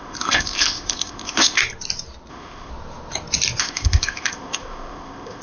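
Computer keyboard keys clicking in short runs of keystrokes with pauses between them.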